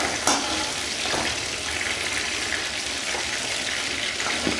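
Garlic cloves, ginger and green chillies sizzling gently in oil in a kadhai, being sautéed without browning, while a spatula stirs them and scrapes or taps the pan a few times.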